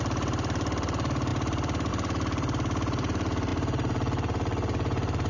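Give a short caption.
An outrigger boat's engine running steadily at a constant speed while the boat is under way.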